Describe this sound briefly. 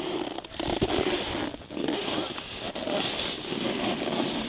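Wind rushing over the microphone while snowboards slide and scrape over the snow during a run down a ski slope.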